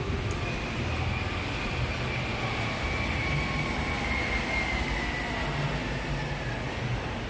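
Vehicle driving slowly through a multi-storey parking garage: a steady low engine and road rumble. A faint high whine slides slowly down in pitch through most of the stretch.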